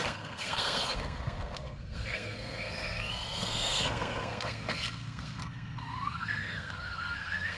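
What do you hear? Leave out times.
Losi Baja Rey electric RC trophy truck, on a 3S LiPo, driving hard on dirt. Its motor and drivetrain give a whine that rises in pitch with each burst of throttle, several times over, mixed with tyres scrabbling and crunching on the loose dirt.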